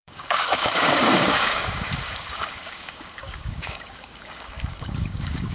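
Wind buffeting the microphone, mixed with water noise at a lakeshore, starting abruptly just after the beginning; a loud rush of noise in the first second or so, then low rumbling gusts near the end.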